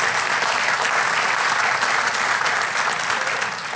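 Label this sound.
applause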